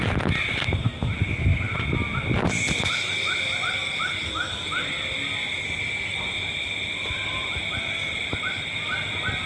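A night-time insect chorus: a steady shrill drone at two high pitches, with short falling chirps in runs of about three a second. Several loud knocks or bumps in the first three seconds.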